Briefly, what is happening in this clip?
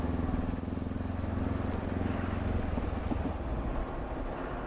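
Honda CB500X's parallel-twin engine running under acceleration as the bike picks up speed, heard from the rider's seat.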